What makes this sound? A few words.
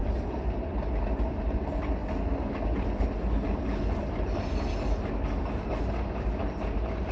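freight train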